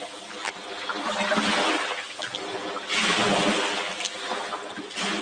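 Small lake waves washing and splashing against the side of a wooden fishing canoe, coming in several surges.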